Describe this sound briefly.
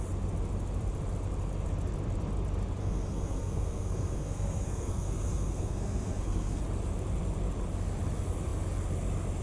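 Wind buffeting the microphone: a steady low rumble that flickers in level.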